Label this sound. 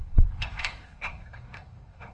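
sheet metal brake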